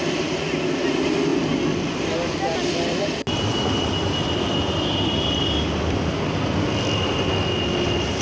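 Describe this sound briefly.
Street traffic in heavy rain: motorbike and auto-rickshaw engines running under a steady hiss of rain and wet tyres.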